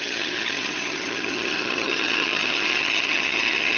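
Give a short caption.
Radio-controlled scale Hughes 500E model helicopter flying low, its rotor and motor sound growing steadily louder as it comes closer.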